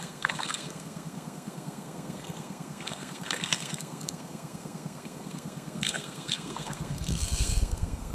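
About four short splashes in shallow water, the last and loudest near the end: a hooked whiting thrashing at the surface as it is brought in on the line.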